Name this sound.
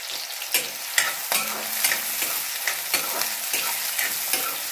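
frying onions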